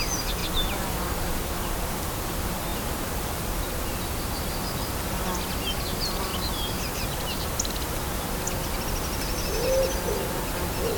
Exeter, UK - North Wood Forestry England- insects & birds
This recording was taken using a Zoom H4N Pro. It was recorded at North Wood part of the Forestry England Haldon Forest but this area is seldom visited although there is an occasional pheasant shoot here. Insects can be heard on the brambles and scrubby edges of the forest tracks and birds including a raven in the distance, can be heard. This recording is part of a series of recordings that will be taken across the landscape, Devon Wildland, to highlight the soundscape that wildlife experience and highlight any potential soundscape barriers that may effect connectivity for wildlife.
South West England, England, United Kingdom